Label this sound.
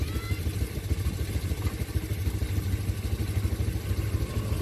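ATV engine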